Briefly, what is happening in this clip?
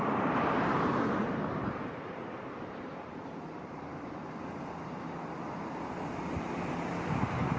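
Road traffic.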